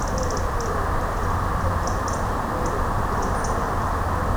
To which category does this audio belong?
Soundscapes > Nature